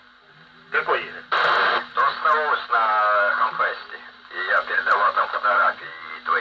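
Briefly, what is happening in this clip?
Loudspeaker of a 2 m FM amateur transceiver.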